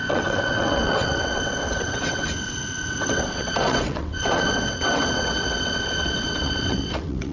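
A steady high-pitched electric whine with several light clicks and knocks. The whine cuts off suddenly about six and a half seconds in.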